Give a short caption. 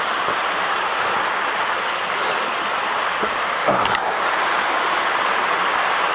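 Waterfall rushing steadily, a continuous hiss of falling water.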